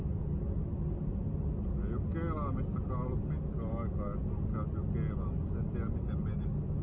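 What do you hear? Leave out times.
Steady low rumble of engine and road noise inside a moving car's cabin, with a constant low hum.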